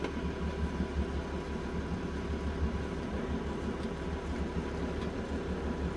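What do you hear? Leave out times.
Steamboat passing close by: a steady low rumble with water noise around the hull.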